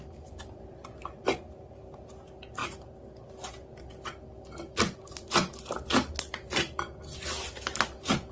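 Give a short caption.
Thick glittery slime being kneaded, stretched and squashed by hand in a glass dish: a constant run of sticky clicks, crackles and small pops.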